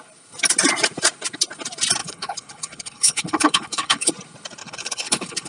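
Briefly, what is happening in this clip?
Irregular small clicks, taps and scrapes of metal hardware at lead-acid battery terminals as cable connections are undone and moved.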